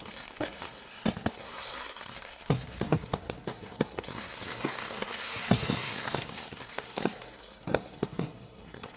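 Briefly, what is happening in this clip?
Fireworks going off without pause: many sharp, irregular bangs and pops over a steady crackling hiss.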